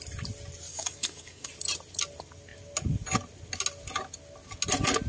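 Irregular sharp clicks and light rattling from fishing tackle and a freshly caught fish being handled, with a few dull thumps about two and a half seconds in and again near the end.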